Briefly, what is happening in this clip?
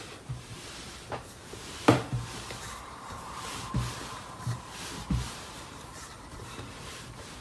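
Wooden rolling pin rolling out floured puff pastry dough on a wooden board: faint, soft, irregular bumps and rubbing.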